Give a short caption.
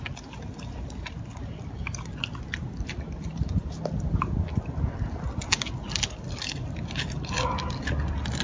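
Dogs chewing raw fish.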